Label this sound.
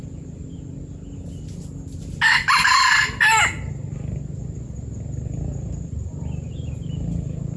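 rooster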